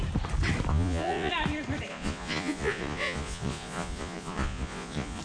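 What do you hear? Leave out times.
A horse's hoofbeats on a dirt forest trail, a steady run of short clicks, with brief low rumbles now and then and short fragments of voices.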